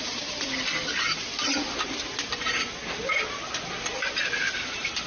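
A long metal spatula scraping and clinking against a steel wok as a spice mixture is stirred over the fire, with a steady low sizzle under it. The scrapes and clicks come irregularly, the loudest about one and a half seconds in.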